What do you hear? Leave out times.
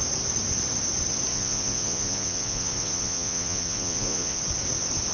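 Steady chorus of insects: a continuous high shrill in two pitches that holds level throughout.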